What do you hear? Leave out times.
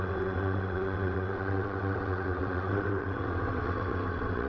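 DJI Phantom quadcopter's electric motors and propellers buzzing steadily, picked up close by the GoPro mounted on its body.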